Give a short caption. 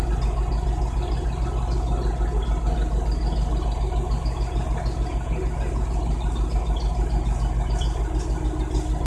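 A vehicle engine idling close by, a steady low rumble.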